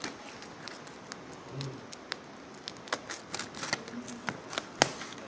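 Plastic film and packing tape on a courier pouch crackling under handling hands: a scattered run of short, sharp crackles and clicks, the sharpest about four and a half seconds in.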